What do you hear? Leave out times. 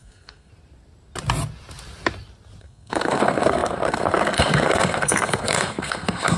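Cat food pouches and packaging crinkling and rustling as they are handled.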